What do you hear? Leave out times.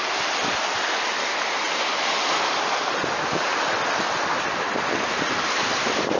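Sea waves washing steadily on a beach.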